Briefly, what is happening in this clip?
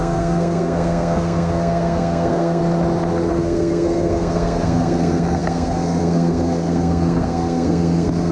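Small boat's outboard motor running steadily at cruising speed, with wind noise on the microphone.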